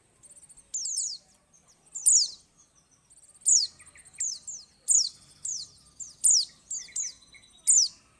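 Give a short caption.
Female white-eye (pleci) in breeding condition calling.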